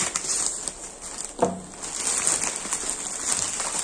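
Plastic courier mailer crinkling and rustling as it is cut open with a folding knife and pulled apart by hand, with scattered clicks and a short pitched sound about one and a half seconds in.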